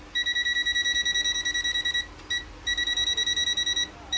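Richmeter 113A multimeter's buzzer beeping in non-contact voltage (NCV) mode as it senses live AC voltage at a plugged-in power strip. A high-pitched beep repeats rapidly, about eight times a second, in two runs with short breaks between them.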